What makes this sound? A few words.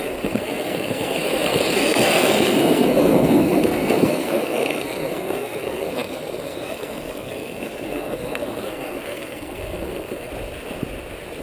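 snow scraping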